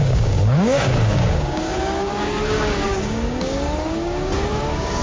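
Porsche Carrera GT's 5.7-litre V10 engine revving: a sharp rev blip about half a second in, then a lower note that climbs steadily as the car accelerates.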